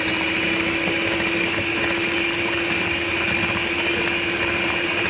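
Turbo electric hand mixer running steadily at speed, its beaters whisking eggs and sugar to a froth in a glass bowl; a steady motor hum with a higher whine, cut off suddenly at the end.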